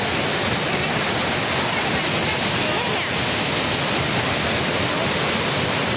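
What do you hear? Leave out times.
Waterfall pouring over rock ledges, a loud, steady rush of water.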